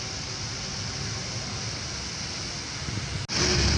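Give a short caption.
Fountain water pouring over the rims of a large tiered stone fountain's bowls and splashing into the pool below, a steady rushing splash.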